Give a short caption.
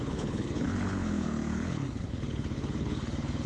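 Enduro dirt bike engine running hard under the rider, its pitch rising and falling over and over as the throttle is opened and closed.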